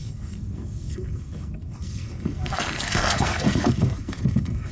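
Splashing water with sharp knocks and clatter, starting about two and a half seconds in and lasting a couple of seconds, as a hooked rockfish thrashes at the surface beside a kayak, over a steady low rumble.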